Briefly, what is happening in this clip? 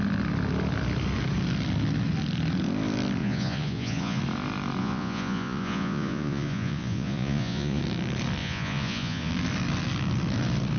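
Kawasaki KX450 four-stroke single-cylinder dirt bike engine being ridden hard, its pitch rising and falling with the throttle and gear changes.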